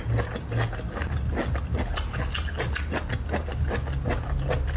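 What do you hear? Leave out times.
Close-miked chewing of a crisp, fibrous bamboo shoot: many short, irregular wet clicks and crunches, over a faint low hum.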